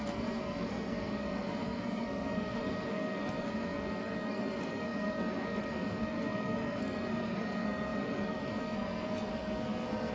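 TIG welding arc on stainless steel, fusing a scrap stainless end cap onto a pipe: a steady electric buzz made of several fixed tones over a low hum and hiss.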